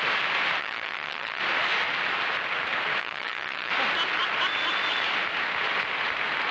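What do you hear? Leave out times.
Studio audience applauding steadily, greeting the panel's correct guess of the mystery guest.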